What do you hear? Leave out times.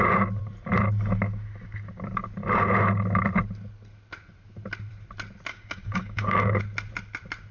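Several loud, muffled bursts of noise over a steady low hum.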